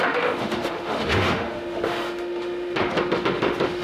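Table football play: a hard plastic ball clacking against the figures and the table walls, with rod knocks. A quick run of clacks comes about three seconds in, over a faint steady hum.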